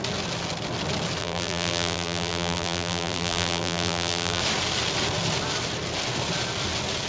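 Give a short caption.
Heavy rain hitting a moving car's windshield and roof, a dense steady hiss, mixed with the noise of tyres on the wet highway.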